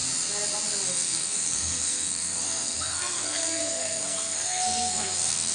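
Electric tattoo machine buzzing steadily as the needle works into the skin.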